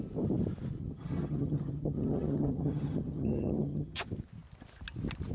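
Rustling footsteps through dry prairie grass, with a few sharp clicks in the second half and a short faint beep midway.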